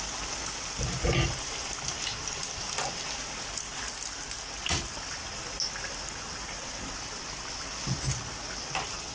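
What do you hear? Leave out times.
Deep-frying oil sizzling faintly in a frying pan as fried fish rolls are lifted out with metal tongs, with a few scattered knocks and clicks.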